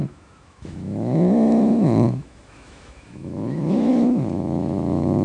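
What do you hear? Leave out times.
Tom cat growling hard: three low, drawn-out growls with short pauses between them, the pitch rising and falling within each.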